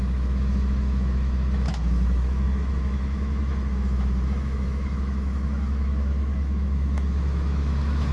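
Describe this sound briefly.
Crawler excavator's diesel engine running steadily while it digs, a low even drone.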